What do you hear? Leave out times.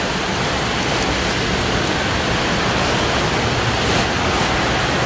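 Steady background noise of a large hall with no one speaking, an even hiss without distinct events.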